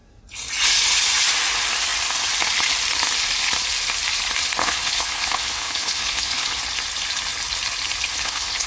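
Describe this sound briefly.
A large piece of silver snapper hits hot oil in a pot and fries.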